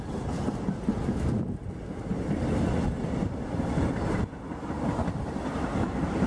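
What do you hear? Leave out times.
Intermodal freight train of container and swap-body wagons rolling past, with steady wheel-on-rail noise and occasional knocks from the wagons.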